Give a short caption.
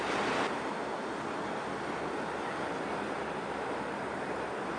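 Boat under way at sea: a steady rush of water and wind on the microphone over a low, evenly pulsing engine rumble.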